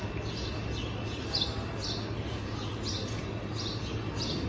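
A small bird chirping over and over, about two short falling chirps a second, over a steady low background hum.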